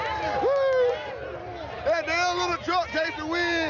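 Spectators talking, calling out and laughing over one another in an excited crowd.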